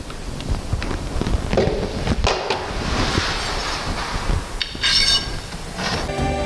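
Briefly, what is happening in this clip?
Scattered knocks and clicks of iron balusters and their iron boots being handled against a wooden stair rail.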